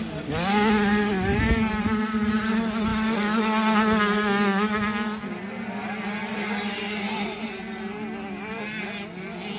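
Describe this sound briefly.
Motocross bike engines revving up and down as riders race around the sand track.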